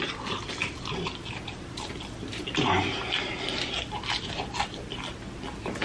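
Close-miked wet chewing and lip-smacking on a sauce-covered chicken wing, with scattered sticky clicks as fingers pull the meat off the bone.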